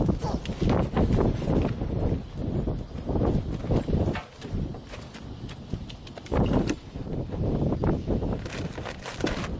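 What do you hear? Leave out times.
Plastic tarp boat cover rustling and crinkling as it is pulled off.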